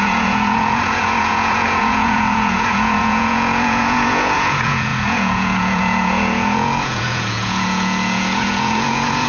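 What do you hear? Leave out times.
Yamaha Super Ténéré's parallel-twin engine running on the move, its pitch falling and climbing back several times as the rider eases off and opens the throttle.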